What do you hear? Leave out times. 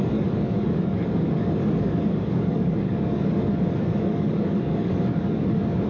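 Steady cabin noise inside an Embraer E-175 in flight: the drone of its GE CF34 turbofan engines mixed with rushing airflow, with a faint steady tone running through it.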